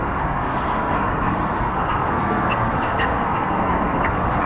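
Steady outdoor background rush with a few faint, short bird calls in the second half.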